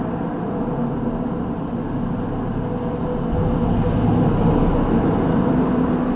Jūrmala, Latvia, sculpture Jurmala Globe
listening to globe sculpture with contact mics